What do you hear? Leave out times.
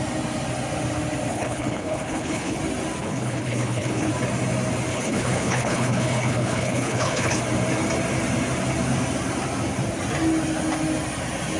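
Komatsu PC70 hydraulic excavator running steadily while it digs, with a humming tone that comes and goes as the arm and bucket work. A few sharp knocks.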